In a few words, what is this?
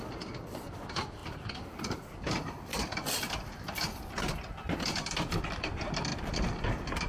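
vehicle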